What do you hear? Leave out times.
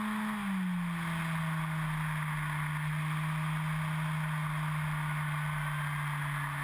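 E-flite Carbon-Z Yak 54 RC plane in flight, heard from on board: its electric motor and propeller hum steadily over rushing wind.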